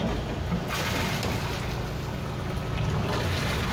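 Bottom blowdown valve of a low-pressure steam boiler open, with water and sediment rushing out through the drain pipe in a steady hiss that grows fuller about a second in. The blowdown is flushing sediment out of the bottom of the boiler.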